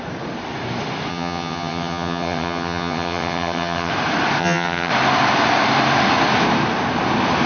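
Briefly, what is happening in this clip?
Classic 1960s Mercedes-Benz coupé driving toward the listener, its engine and tyre noise growing louder as it approaches.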